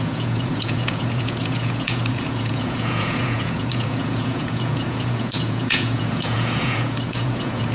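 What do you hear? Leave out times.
Small metallic clicks and scrapes of a hook pick and tension wrench working the pins of a Master Lock lockout-tagout padlock, coming irregularly, a few sharper than the rest, over a steady low hum.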